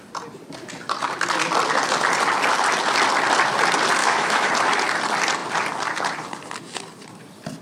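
Audience applauding, swelling about a second in, holding steady, and fading out over the last couple of seconds.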